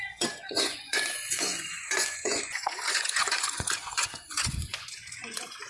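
Irregular sharp clinks of a metal spoon against aluminium cookware, mixed with hands squeezing and stirring chopped greens in a metal pot.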